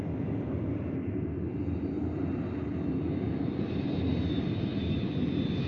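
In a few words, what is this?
jet engine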